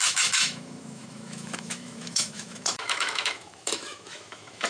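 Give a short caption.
Electric drill driving a long wood screw into pine in three bursts.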